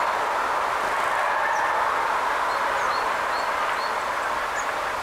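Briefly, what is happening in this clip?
Small songbirds calling.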